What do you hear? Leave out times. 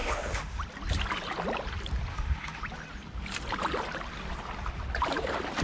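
Kayak paddling: water splashing and trickling from the paddle and against the hull in irregular bursts, with low wind rumble on the microphone.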